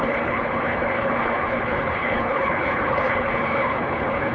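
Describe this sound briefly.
Airliner cabin noise in flight, heard from inside the cabin: a steady rush of engine and airflow with a constant drone of several tones.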